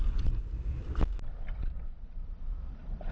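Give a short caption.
Mountain bike ridden fast down a dirt trail, heard from a body-mounted action camera: wind rushing over the microphone and tyre and frame rattle, with sharp knocks from bumps and roots.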